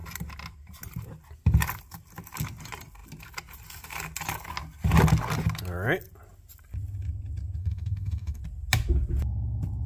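Small metallic clinks and rattles of a Homelite chainsaw's cover and parts being handled and worked loose, with a sharp knock about a second in and a louder scraping, clattering patch near the middle. A steady low hum starts near the end.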